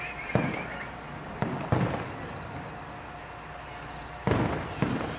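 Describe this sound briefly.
Aerial firework shells bursting.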